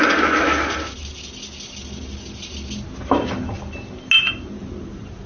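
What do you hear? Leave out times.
Drill press running as it drills a screw hole in a steel bracket plate.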